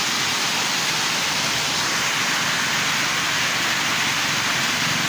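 A small waterfall pouring over a low stepped stone weir and onto boulders in a mountain stream, a steady rush of falling water.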